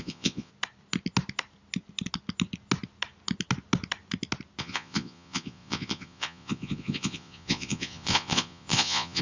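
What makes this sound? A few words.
keyboard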